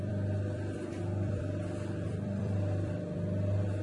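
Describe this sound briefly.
Motor-driven horizontal dough mixer running, its paddle churning bread dough in the metal trough.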